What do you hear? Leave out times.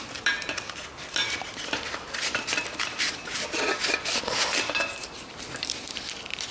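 Steel exhaust front pipe for a Land Rover Series III knocking and clinking against the engine's cast exhaust manifold as it is offered up, a string of light metallic clicks.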